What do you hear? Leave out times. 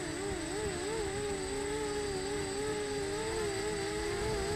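Mini T4 quadcopter's motors and propellers whining, heard through the onboard camera.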